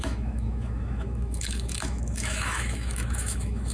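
Release liner being peeled off strips of double-sided tape: a couple of short, faint peeling rasps with a few light clicks of paper and tape.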